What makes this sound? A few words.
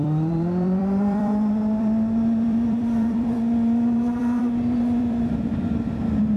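motorcycle engine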